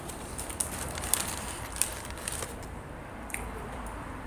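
Paper sandwich wrapper crinkling as the sandwich is handled, with a few sharp crackles over the first couple of seconds and one more later on.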